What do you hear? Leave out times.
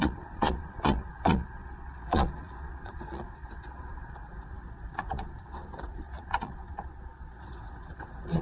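Scattered sharp taps and knocks.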